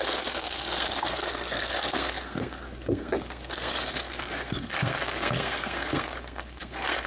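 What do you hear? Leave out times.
Clear plastic bag and wrapping crinkling and rustling as a boxed item is lifted out and unwrapped. A few sharp clicks and taps come through the rustle.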